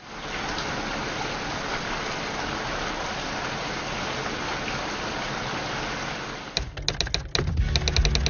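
Steady rain falling, an even hiss, that cuts off about six and a half seconds in. It gives way to a fast run of sharp clicks with a low hum beneath them.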